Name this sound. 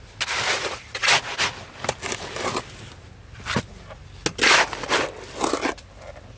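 knocking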